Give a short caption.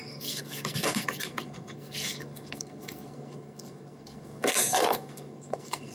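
Clicks and knocks of a CV axle shaft and its metal parts being handled and set down on a stainless-steel workbench.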